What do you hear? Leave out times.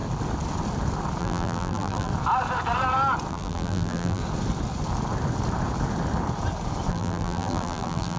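Bullock cart race heard from a motor vehicle running just ahead: a steady engine and road rumble throughout.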